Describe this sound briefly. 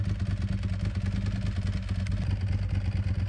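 Ducati 748's 90-degree V-twin idling through twin M4 mufflers on its first runs after a full rebuild.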